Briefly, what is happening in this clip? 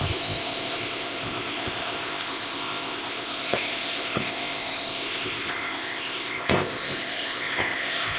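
Handheld vacuum (a Dustbuster) running steadily with a high whine while its nozzle is worked over fleece bedding, sucking up guinea pig droppings.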